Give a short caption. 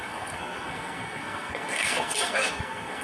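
A steady background rush of noise, broken by a few short clinks and knocks.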